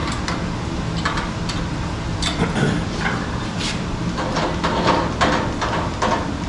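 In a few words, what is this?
boring machine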